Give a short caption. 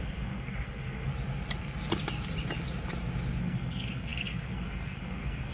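Outdoor background: a steady low hum with scattered bird chirps and a few faint clicks and knocks.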